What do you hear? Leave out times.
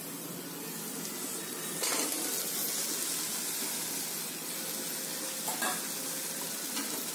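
Shallots sizzling steadily in hot oil in an aluminium kadai, with a steel spatula scraping and clinking against the pan.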